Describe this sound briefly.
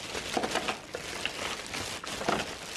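Plastic bags of washi tape rolls crinkling and rustling as they are handled and set into plastic storage baskets, with light knocks of the rolls against the baskets.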